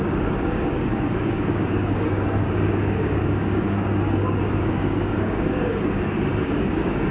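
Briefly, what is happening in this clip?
Loud, steady drone of machinery in an underground hydroelectric powerhouse, with a low hum running through it unchanged.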